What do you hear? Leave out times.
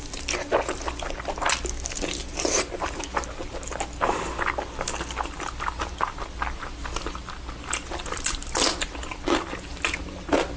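Close-miked biting and chewing of braised ox foot in spicy sauce: a steady run of small clicks and smacks.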